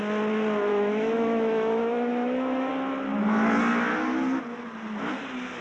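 Rally car engine pulling hard, its note rising steadily through a gear, then a short rush of noise about three and a half seconds in, after which it runs on at a lower note.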